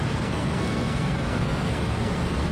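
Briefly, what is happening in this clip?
City street traffic: steady road noise.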